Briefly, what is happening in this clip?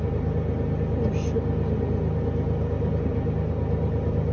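Loader engine running steadily, a low, even rumble heard from inside the cab.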